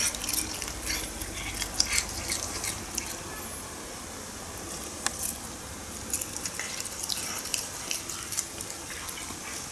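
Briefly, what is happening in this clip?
A cat biting and chewing blades of grass.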